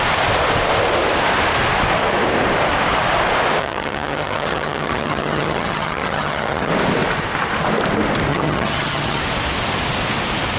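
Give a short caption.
Wind rushing over the microphone of a camera riding along on a mountain bike, with a buffeting low rumble that rises and falls.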